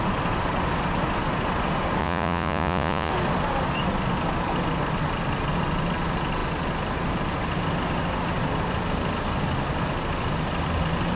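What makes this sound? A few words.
tram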